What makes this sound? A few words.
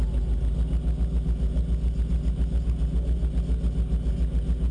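truck engine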